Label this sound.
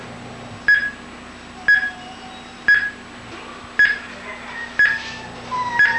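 watch tester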